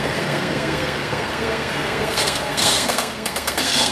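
A steady mechanical hum, joined from about halfway by a run of crisp crackling rustles of paper sheets being handled and turned.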